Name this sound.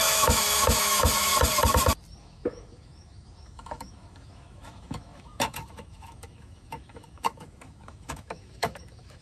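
electric screwdriver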